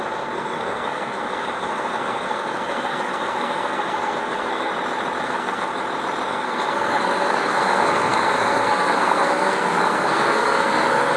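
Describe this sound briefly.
KiHa 40 diesel railcar's engine working hard as the train accelerates, heard through an open window.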